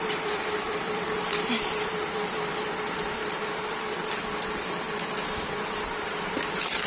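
A steady hum holding one tone throughout, with soft crackles of paper being handled and creased near the end.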